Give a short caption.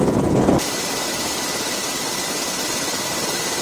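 Navy MH-60S Sea Hawk helicopter running nearby: a steady rushing noise with a thin steady whine, changing abruptly at edits.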